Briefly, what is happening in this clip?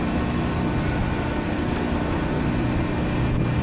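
The moored high-speed catamaran ferry Ocean Arrow's machinery runs at the berth.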